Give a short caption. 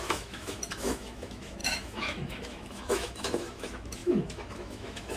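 Two people eating noodles with chopsticks: noodles slurped and chewed, with chopsticks clicking and scraping on ceramic plates.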